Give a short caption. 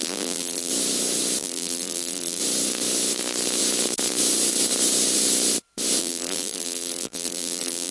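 Steady static hiss with a faint low hum from an otherwise empty soundtrack, cut by brief dropouts to silence several times.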